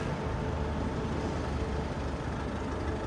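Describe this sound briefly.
Street traffic: a motor vehicle's engine runs steadily under the whole stretch.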